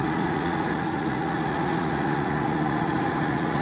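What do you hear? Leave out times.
Passing vessels' engines running with a steady drone of several held tones.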